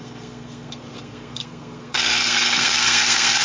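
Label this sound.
chopping, frying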